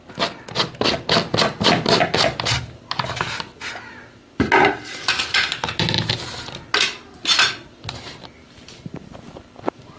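A plastic pickle jar and a ceramic plate being handled: a quick run of sharp clicks and knocks at the jar's red screw-on lid, then scattered knocks as the jar and plate are moved on the counter, with one louder knock about four and a half seconds in.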